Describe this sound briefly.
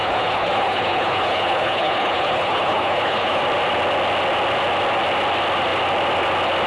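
Suzuki Freewind's single-cylinder four-stroke engine running steadily under way, heard loud with wind and road noise.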